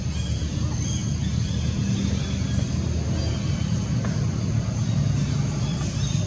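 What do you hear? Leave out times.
Steady low engine rumble from a running motor vehicle.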